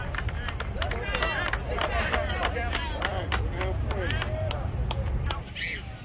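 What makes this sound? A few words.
crowd chatter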